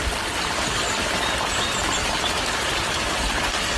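Small garden-pond waterfall splashing steadily into the pond.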